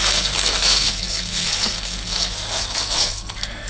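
A chunky linked gold chain necklace clinking and rattling as it is handled, a run of small metallic clinks.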